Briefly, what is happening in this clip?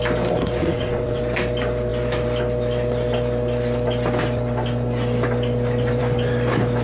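Webster Chicago model 80-1 wire recorder playing the unrecorded stretch of a wire reel: a low steady hum with a faint steady whine over it, and scattered small clicks and crackles.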